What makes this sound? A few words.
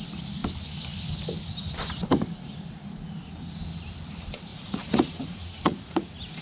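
fishing reel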